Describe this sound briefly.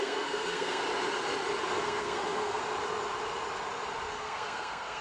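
PKP Intercity passenger coaches passing at speed on the rails, with dense wheel and rail rolling noise. The noise fades steadily as the train draws away.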